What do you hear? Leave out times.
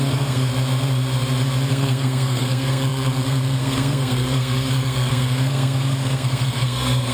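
Parrot AR.Drone quadcopter's four electric motors and propellers heard up close from the onboard camera, a steady loud hum whose pitch wavers slightly as the drone flies.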